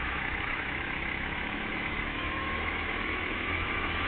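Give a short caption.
Go-kart engine running while the kart laps the track, heard from on board the kart, its pitch drifting up and down a little with the throttle.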